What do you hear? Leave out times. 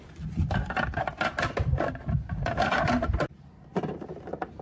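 Chickens in the background, with roosters crowing in long calls a few times, over sharp clicks and knocks of hard plastic armrest parts being handled and set down on a wooden table.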